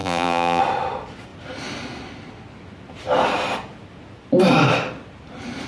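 A man breathing hard through a set of dumbbell lateral raises: heavy breaths every second or so, the loudest a sharp, forceful exhale about four and a half seconds in. It is the sound of straining effort under the lift.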